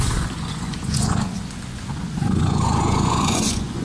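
Calico cat purring, the purr swelling louder for about a second in the second half.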